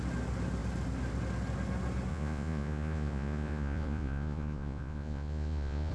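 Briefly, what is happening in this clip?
Holder orchard tractor's diesel engine running steadily.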